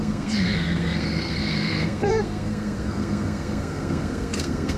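Tracked excavator (track-hoe) engine running steadily under work. About half a second in, a high whine drops in pitch and holds until about two seconds in. A brief squeak follows, and a sharp knock comes near the end.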